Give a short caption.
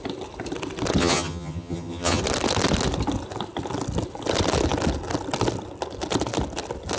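Irregular clicking and rattling from a moving bicycle and the camera riding on it as it rolls over rough asphalt, with a few louder bumps.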